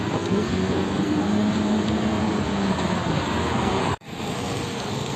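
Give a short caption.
Car engines idling close by, a steady low hum, with low, indistinct talk.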